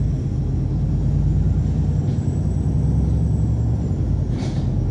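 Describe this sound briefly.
Onboard engine and road rumble of a VDL SB200 Wright Pulsar 2 single-deck bus under way, with the engine note rising and falling as it drives.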